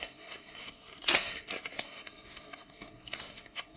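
Foil wrapper of a trading-card pack crinkling and cards being handled: a run of crackly clicks, with one sharp loud snap about a second in, then fewer clicks.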